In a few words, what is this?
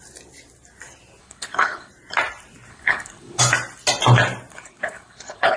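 glass bowl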